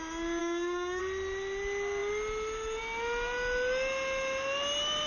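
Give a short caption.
64 mm electric ducted fan of a T-45 Goshawk RC jet model run up on the ground.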